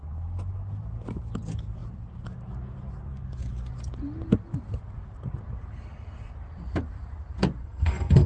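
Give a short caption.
Hand tools, a metal speed square and tape measure, being handled and set down on a plywood sheet.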